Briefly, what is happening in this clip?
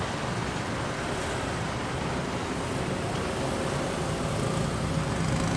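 Slow, congested road traffic passing close by: car and minibus engines creeping along, with motorcycles going past.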